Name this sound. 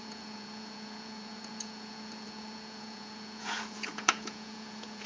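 laser printer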